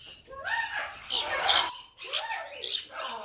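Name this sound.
parrot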